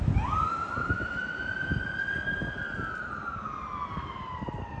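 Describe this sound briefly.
Fire engine pulling away with its diesel engine running.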